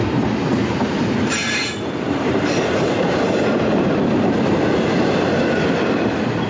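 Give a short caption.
Double-stack intermodal well cars rolling past close by: a steady rumble and clatter of steel wheels on rail, with high-pitched wheel squeals now and then.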